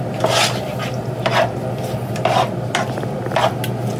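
A spatula scraping and pushing sliced onions around a nonstick frying pan in short, uneven strokes, about seven in all, over a steady low hum.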